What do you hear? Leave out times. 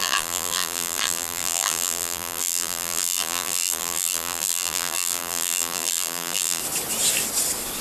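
Dry juniper bark being peeled and broken off by hand, a run of faint, irregular crackles and snaps.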